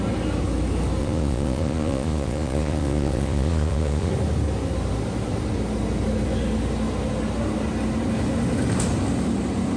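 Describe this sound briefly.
Steady engine and road noise inside a moving transit bus.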